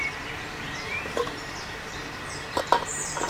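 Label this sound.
oven lid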